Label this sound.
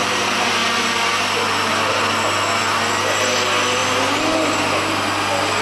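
model aircraft motor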